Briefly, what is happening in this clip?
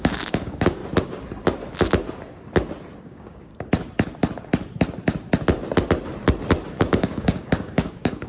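245-shot firework cake firing, a rapid string of launch reports and bursts.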